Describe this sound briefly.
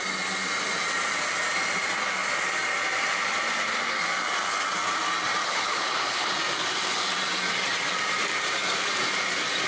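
Tri-ang or Lima OO-gauge model trains running on the track: the small electric motors whine steadily over a hiss of wheels on rail, the whine wandering up and down in pitch.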